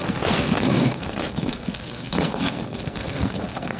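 Packing tape being peeled and ripped off a cardboard box, with crinkling and crackling of tape and cardboard; the loudest rips come about half a second in and again around two and a half seconds in.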